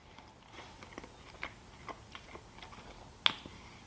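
A man chewing a mouthful of smoked pork: faint, scattered wet mouth clicks, with one sharper click about three and a half seconds in.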